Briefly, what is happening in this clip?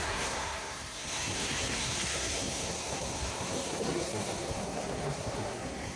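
Sea surf on a pebble beach.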